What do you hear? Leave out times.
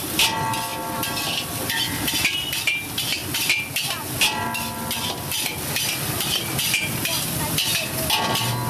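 Fried rice being stir-fried in a wok: a metal ladle repeatedly scrapes and strikes the pan, and some strikes leave a short ring, over a steady sizzle.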